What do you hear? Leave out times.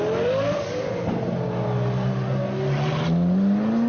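High-performance car engines revving and accelerating away one after another.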